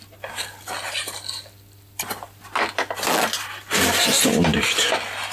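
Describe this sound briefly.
Close handling noises: a paper tissue rubbing and rustling against a composite glider wing and nitrile-gloved hands moving, with scattered light clicks and taps.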